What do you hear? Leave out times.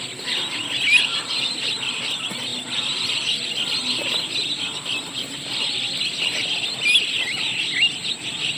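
Many small birds chirping continuously, a dense chatter of short rising chirps, over a faint steady high-pitched tone.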